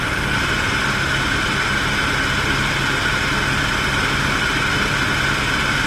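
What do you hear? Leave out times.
Helicopter in flight heard from inside the cabin: steady engine and rotor noise with a constant low hum and a high whine.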